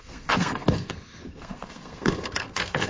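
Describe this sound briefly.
Fishing gear being handled in a small boat: an irregular run of knocks, clunks and rustles as bags, rods and tackle are moved about.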